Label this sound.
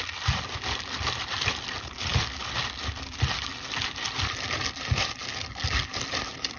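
food mixing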